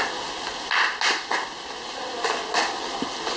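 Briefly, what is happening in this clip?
A deck of Moonology oracle cards being shuffled by hand: irregular sharp slaps and clacks of the cards, often several in quick succession.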